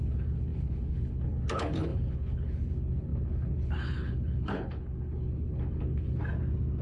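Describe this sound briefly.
A lever chain binder and its tie-down chain clanking as the binder handle is worked to tighten the chain on a tractor's track.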